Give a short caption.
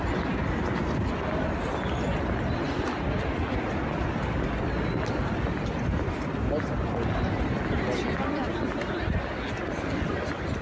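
Street ambience picked up by a phone carried while walking: indistinct voices of people nearby over a low wind rumble on the microphone, with traffic in the background.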